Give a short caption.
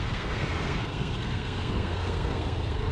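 Motorcycle engine running steadily at cruising speed while riding, mixed with rushing wind noise on the microphone.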